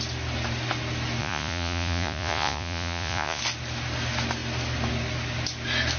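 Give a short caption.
Thick bubble wrap and packing tape on a parcel being cut and pulled open with a small box cutter: scattered crinkles, scrapes and clicks of plastic. Under them runs a loud, steady low hum.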